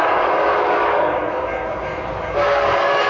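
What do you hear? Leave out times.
Multi-chime train air horn sounding in one long, continuous blast.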